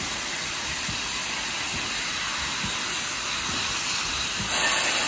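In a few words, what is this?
steam locomotive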